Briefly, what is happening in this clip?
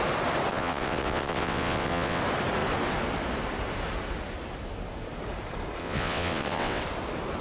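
Sea surf: waves washing in as a steady rush.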